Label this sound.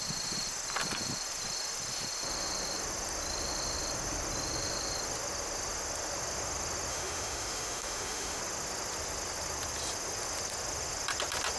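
crickets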